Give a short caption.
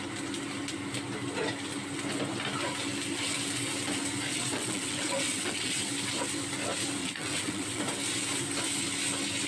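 Diced Chinese sausage and garlic sizzling in oil in a wok while a spatula scrapes and stirs, with many short scrapes and clicks over the hiss.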